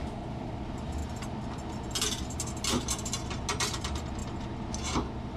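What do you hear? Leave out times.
Light metallic clicks and taps as a refrigeration expansion valve and its copper tubing are handled and fitted against the liquid line, over a steady low machine hum.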